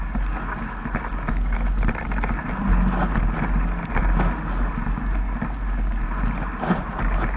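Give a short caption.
Mountain bike descending a dirt forest singletrack: tyres rolling over dirt and leaves with the bike rattling, over a steady low rumble, broken by sharp knocks from bumps.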